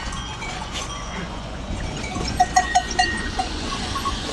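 Bells on livestock clanking irregularly, a quick run of clanks about two and a half to three and a half seconds in.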